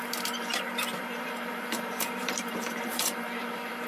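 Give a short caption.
Silicone spoon stirring and scooping a thick pepper stew in a metal pot: soft wet squishing with a few sharp clicks, over a steady low hum.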